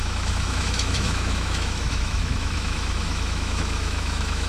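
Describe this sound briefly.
Ford 3600 farm tractor's three-cylinder diesel engine running steadily under load while skidding a log, getting louder as the tractor comes close.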